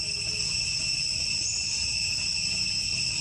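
Steady forest insect chorus: several unbroken high-pitched tones held level throughout, with a short faint chirp about one and a half seconds in.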